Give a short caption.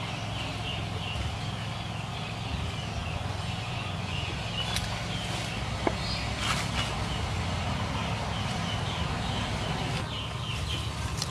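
Forest ambience: steady, pulsing high chirping from wild creatures over a low steady rumble.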